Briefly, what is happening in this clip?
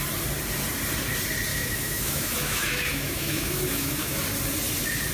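Rubber compression-moulding presses running.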